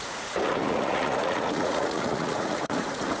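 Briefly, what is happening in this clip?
Heavy rain falling, the drops splashing into a metal bucket of water.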